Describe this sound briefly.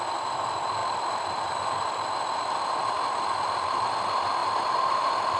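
Steady road noise of a car driving on a paved road: an even hiss of tyres, wind and engine.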